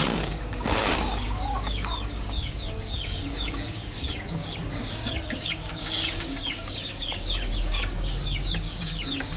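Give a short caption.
Chicken yard sounds.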